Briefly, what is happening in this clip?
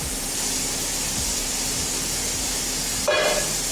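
Kitchen sink faucet running steadily, left on until the tap water runs hot.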